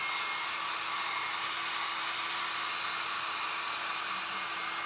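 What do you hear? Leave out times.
Handheld electric hair dryer running steadily on a setting, with a rush of air and a thin high whine. It is drying a coat of glue brushed over a paper napkin laid on cardstock.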